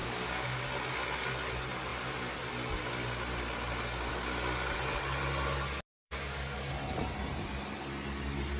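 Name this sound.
aircraft engine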